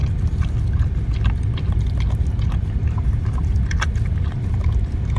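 Golden retriever lapping corn soup from a bowl: an irregular run of short wet licking clicks, one louder about three and a half seconds in, over a steady low rumble inside the car.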